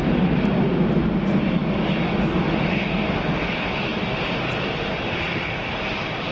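Jet airliner engines running, a steady rumble with a high whine, slowly growing quieter.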